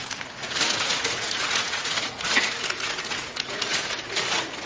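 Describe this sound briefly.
Paper wrapping crinkling and rustling as it is pulled off a glass jar candle by hand.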